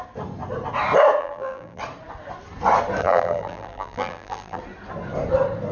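A small dog barking several times, alarmed by a stuffed toy tiger pushed toward it; the loudest barks come about half a second in and again around two and a half seconds in.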